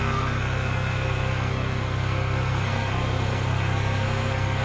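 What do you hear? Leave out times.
Yamaha YBR125's air-cooled single-cylinder four-stroke engine idling steadily while it warms up after a cold start.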